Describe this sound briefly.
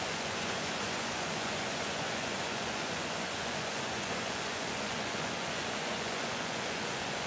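Heavy rain pouring steadily onto a flooded street and the roofs around it, a dense even hiss.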